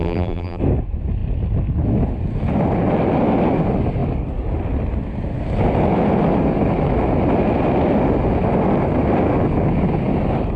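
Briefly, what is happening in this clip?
Wind rushing over a helmet-mounted GoPro's microphone during descent under an open parachute canopy: a loud, steady rush that drops away briefly several times.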